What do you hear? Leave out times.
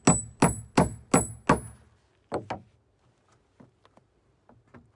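Fiskars claw hammer driving nails into the log roof.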